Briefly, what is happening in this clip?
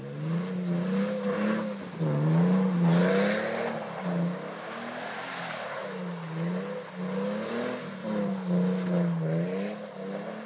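Pickup truck engine revving up and down over and over, with tyres spinning and sliding on snow-covered ice.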